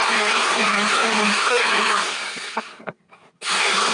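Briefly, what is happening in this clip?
Electric hand planer running and cutting along a wooden board, its motor pitch wavering as the blade bites. It runs in several passes, with short drops and breaks between them.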